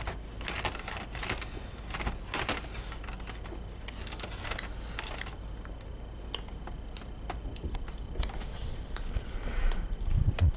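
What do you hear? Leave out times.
Scattered light clicks and taps at an uneven pace over a low steady hum.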